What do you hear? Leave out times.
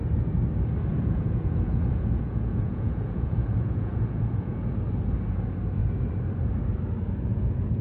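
Steady road and engine noise of a car cruising on a paved highway, heard from inside the cabin.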